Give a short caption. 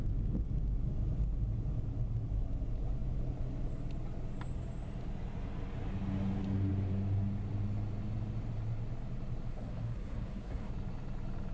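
Car driving in town, heard from inside the cabin: a steady low rumble of engine and road noise, with the engine note shifting pitch a few times as the car speeds up and slows.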